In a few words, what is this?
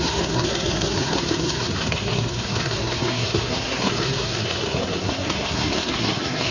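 diesel locomotive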